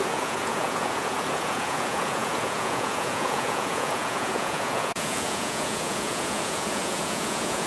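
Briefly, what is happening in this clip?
Mountain valley stream rushing, a loud steady wash of water.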